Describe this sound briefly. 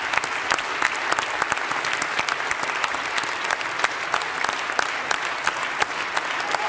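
Theatre audience applauding steadily, a dense continuous clapping from a large crowd.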